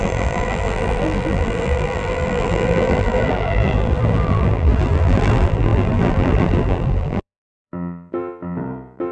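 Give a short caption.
Ride noise inside a moving electric train: a steady rumble of wheels on rails, with a whine that slowly falls in pitch.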